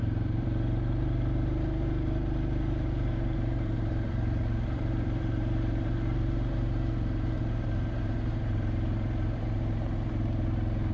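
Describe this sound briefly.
ATV engine running at a steady speed while riding along a trail, a constant drone with no change in pitch.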